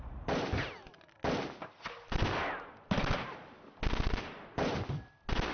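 Seven loud, sudden bangs, about one a second. Each dies away over half a second, several trailing a falling whistle.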